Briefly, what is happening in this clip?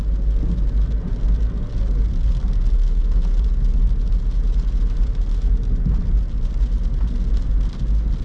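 Cabin noise of a 2010 Skoda Fabia II's 1.6 TDI four-cylinder diesel driving at city speed on wet streets: a steady low rumble of engine and tyres.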